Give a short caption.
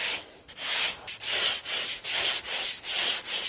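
Hand sanding: sandpaper on a hand-held block rubbed back and forth over a faired fibreglass cabin-top edge.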